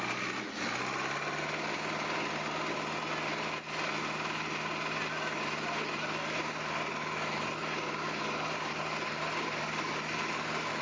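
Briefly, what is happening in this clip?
Two Zetor diesel tractors, a Crystal 12111 and a 7745, pulling against each other back to back.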